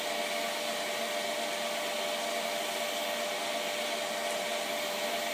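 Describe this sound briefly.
Steady machine hum with a constant tone from the Denford Orac CNC lathe, switched on with its chuck at rest.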